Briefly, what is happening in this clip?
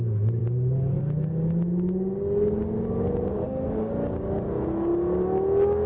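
Heffner twin-turbo Lamborghini Gallardo V10 heard from inside the cabin, droning steadily while cruising.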